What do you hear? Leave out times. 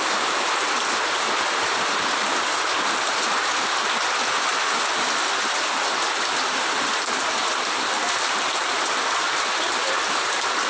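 Heavy rain falling steadily onto a flooded yard, the drops splashing into standing water. It makes a continuous, even hiss of rain with fine pattering throughout.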